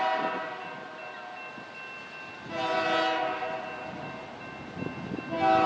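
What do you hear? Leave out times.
Freight locomotive's air horn sounding a chord of several tones in three blasts: a long one, a short one.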